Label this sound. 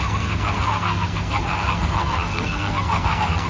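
flamingo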